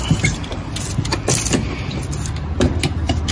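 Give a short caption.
Irregular light clicks, knocks and rattles of hands working the condenser fan motor, its fasteners and the plastic fan shroud.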